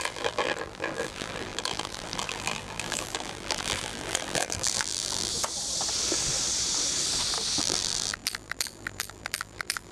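Camping gear being handled during tarp and tent setup: rustling and knocking, then a steady hiss for about three seconds, then a quick run of sharp metallic clicks near the end.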